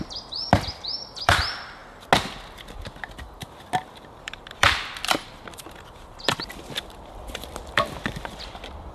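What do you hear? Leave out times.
Hatchet chopping a piece of wood on a wooden chopping block.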